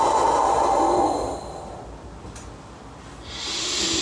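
A man's long, breathy exhaled "whoo", a wispy, windy whoo: the kidney sound of the qigong six healing sounds, voiced while bent forward pressing on the knees. It fades out about one and a half seconds in, and near the end comes a hissing breath in as he sits up.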